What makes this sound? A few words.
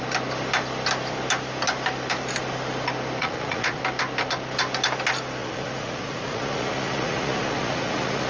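welding arc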